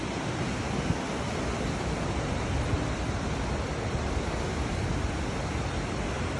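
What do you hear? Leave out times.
Mountain river rushing over rock slabs and small cascades: a steady roar of water.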